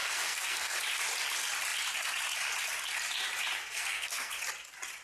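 Theatre audience applauding, the clapping thinning and fading over the last second or so.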